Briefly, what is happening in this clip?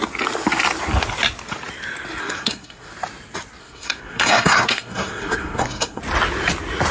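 Hikers' footsteps and trekking-pole tips clicking and scraping on a rocky trail, in an irregular rhythm.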